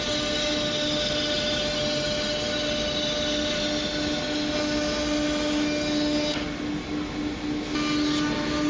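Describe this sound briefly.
Automatic CNC wood-cutting machine running, its spindle whining steadily while a thin cutter cuts a curved outline through a thick wooden board.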